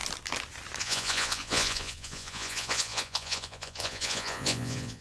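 Plastic wrapping crinkling and tearing as it is peeled off a sealed autographed photo, in a run of irregular crackles with one sharp crack about two seconds in.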